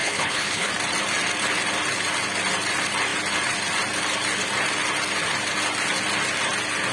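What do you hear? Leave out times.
Braiding machine running steadily, its silk bobbins circling as it braids a sfifa cord.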